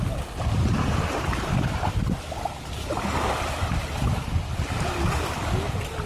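Wind buffeting the microphone over small waves washing on a sandy shore.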